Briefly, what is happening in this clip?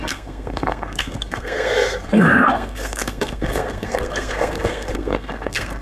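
Close-up mouth sounds of a man chewing a mouthful of chicken biryani eaten by hand: many small wet clicks and crunches.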